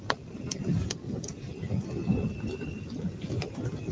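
Campfire crackling: an uneven low crackle with scattered sharp snaps and pops, a few standing out about a third of a second, a second, and three and a half seconds in. A faint thin high tone comes and goes behind it.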